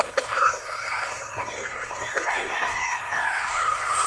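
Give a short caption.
A large flock of chickens, roosters and hens, clucking and calling over one another while feeding at a trough, with a rooster crowing.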